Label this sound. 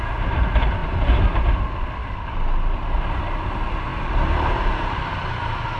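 motorcycle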